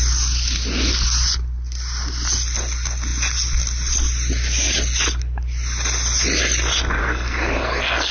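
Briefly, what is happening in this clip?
Scratchy tearing and crackling of small objects handled right at a binaural 3D microphone.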